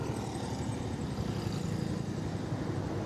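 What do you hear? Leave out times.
Motorcycle engine pulling away and accelerating through the gears.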